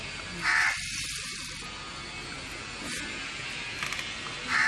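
A crow cawing twice, single short caws about four seconds apart, over a steady background hiss.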